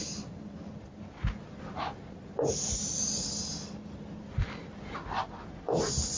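Pen drawn across an interactive whiteboard screen three times, each stroke a sharp tap followed by about a second of high hiss as a straight line is ruled, with a few soft knocks between.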